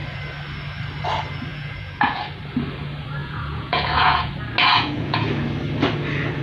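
Kitchen handling sounds: a few short knocks and scrapes of a knife and wooden cutting board against a glass plate, a sharp one about two seconds in and a clattery cluster around four to five seconds in, over a steady low hum.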